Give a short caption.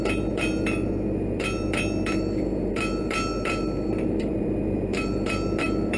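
Hand hammer striking an iron bar on an anvil while forging a fire poker, the anvil ringing with each blow.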